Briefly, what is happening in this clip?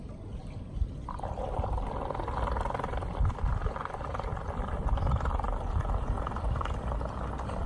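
Zodiac CyclonX 4400 robotic pool cleaner working at the waterline, its pumped water splashing and pouring at the surface.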